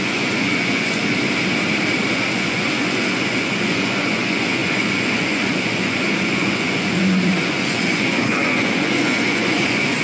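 Automatic car wash heard from inside the car: rotating cloth brushes scrub across the windshield amid water spray and running machinery, making a steady rush of noise.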